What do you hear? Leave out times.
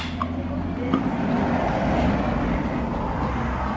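Handling noise of a camera being picked up and moved around, over a steady low hum.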